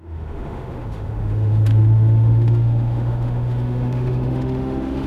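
Vauxhall Cavalier GSi 4x4's X30XE 3.0 V6 engine, breathing through tubular manifolds and a 2.5-inch exhaust, running under way as the car drives. Its note climbs slowly, then jumps up in pitch near the end.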